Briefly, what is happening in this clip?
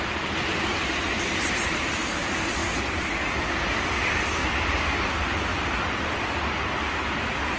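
Steady low outdoor background rumble with a hiss over it, with no distinct event standing out.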